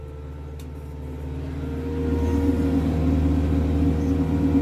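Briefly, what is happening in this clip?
Kioti RX7320 tractor's four-cylinder diesel engine running steadily, heard from inside the cab.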